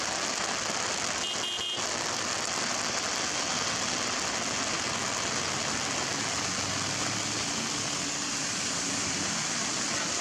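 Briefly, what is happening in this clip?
Twin-engine wide-body jet airliner taxiing in heavy rain: a steady hiss of jet engine noise and rain.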